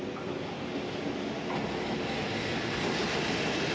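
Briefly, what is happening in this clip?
A JR Freight EF210 electric locomotive hauling a container freight train approaches with a rising tone and passes. A long string of container wagons follows, rolling by close to the microphone with a steady, loud noise of steel wheels on rail.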